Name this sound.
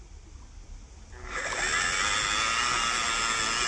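RC car motor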